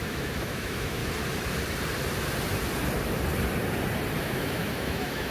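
Steady rushing noise of surf on the beach, with wind rumble on the microphone.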